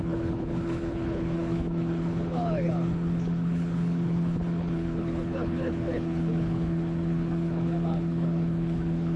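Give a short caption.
Boat engine running steadily as the longboat motors upriver.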